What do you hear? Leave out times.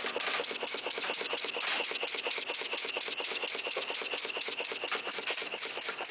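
GEARS double-acting horizontal oscillating model steam engine running steadily.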